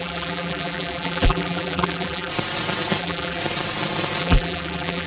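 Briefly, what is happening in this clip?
Steady hiss of a silent film's transfer, with a faint hum under it and a few sharp pops.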